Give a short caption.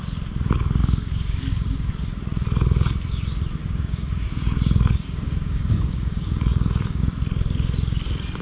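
Stray cat purring steadily at close range while it is stroked and scratched under the chin.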